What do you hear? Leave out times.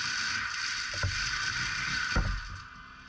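Caterpillar 299D3 compact track loader working.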